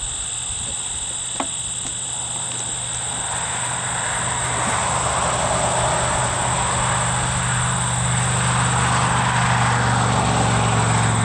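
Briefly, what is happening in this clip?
A steady chorus of insects chirping, with a road vehicle passing.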